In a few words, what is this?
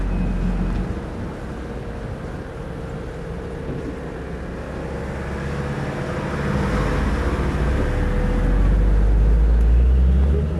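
vehicle engine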